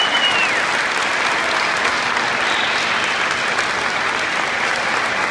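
Audience applauding steadily after a choir's final note. A single high held note glides down and stops about half a second in.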